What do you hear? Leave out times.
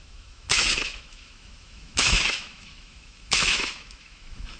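Four shotgun shots while hunting hooded crows.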